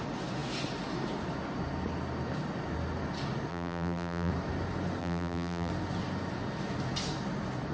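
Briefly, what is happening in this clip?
Steady low hum and hiss of background room noise, with a few faint clicks and rustles.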